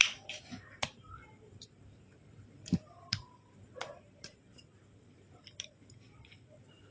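Small plastic clicks and snaps as the plastic housing of a Bluetooth neckband's control unit is pried apart with a small screwdriver. A handful of sharp clicks spread over several seconds, the loudest at the very start.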